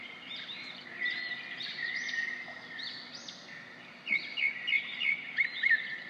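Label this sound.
bird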